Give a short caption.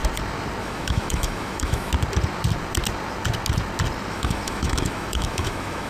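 Typing on a computer keyboard.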